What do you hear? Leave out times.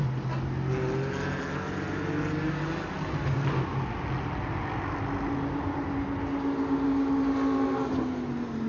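Racing car engines running at speed, their pitch rising and falling in long sweeps as cars come and go.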